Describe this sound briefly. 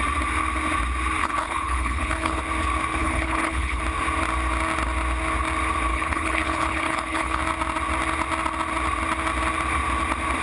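Racing tunnel-hull jet boat's engine running hard at a steady high pitch, heard from the open cockpit together with a constant rush of wind and water.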